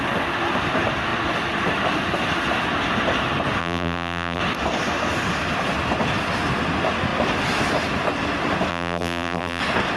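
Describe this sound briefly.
Passenger train running at speed: a loud, steady rumble and rattle of the carriage and its wheels on the track.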